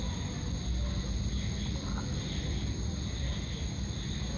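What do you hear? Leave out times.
Evening chorus of insects: a steady high-pitched trilling in several even tones, over a low rumble.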